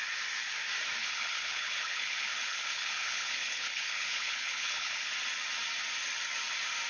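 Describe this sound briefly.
Large log bandsaw mill running steadily: a continuous high-pitched whine and hiss with no breaks.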